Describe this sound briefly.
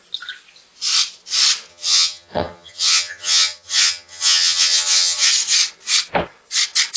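A hand brush scrubbing a rusty hammer head in a plastic tub.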